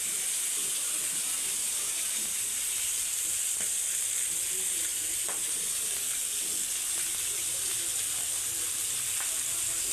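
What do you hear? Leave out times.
Fish pieces shallow-frying in hot oil in a pan, a steady sizzle, with a few faint clicks.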